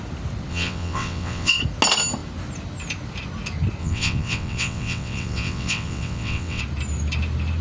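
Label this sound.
hand tools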